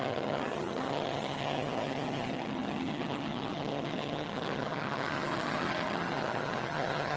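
A field of dirt late model race cars running together around the track, their V8 engines loud and continuous, with several engine notes overlapping and rising and falling.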